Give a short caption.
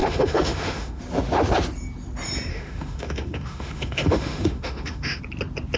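Scottish Fold cat purring steadily.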